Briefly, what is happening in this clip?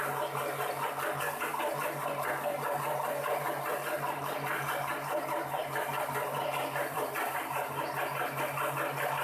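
Countertop electric blender running steadily, its blade whipping whole-egg mixture while oil is drizzled in a little at a time to emulsify it into mayonnaise.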